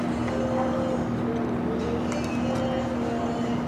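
Restaurant dining-room background: a steady low hum with indistinct voices in the distance and a few faint clicks.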